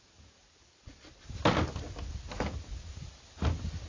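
A chicken flapping its wings right beside the microphone: three loud bursts about a second apart over a low rumble of buffeted air.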